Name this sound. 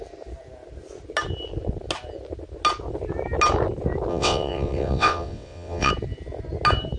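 hammer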